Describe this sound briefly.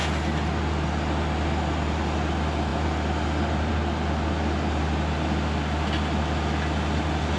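Bobcat E26 mini excavator's diesel engine running steadily under hydraulic work as it digs with its bucket.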